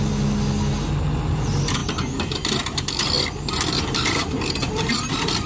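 Kobelco SK200-8 excavator's diesel engine running steadily, joined about one and a half seconds in by a dense, irregular clanking and squealing of the steel crawler tracks and undercarriage as the machine travels. The track chain is slack enough to look ready to come off, and the squealing is put down to the metal not having been greased.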